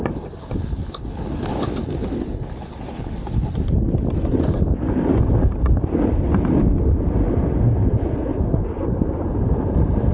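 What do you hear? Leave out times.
Wind buffeting the microphone of a 360 camera, mixed with a snowboard hissing and scraping over snow as the rider descends.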